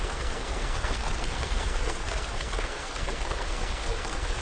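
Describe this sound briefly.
Waterfall rushing into a pool.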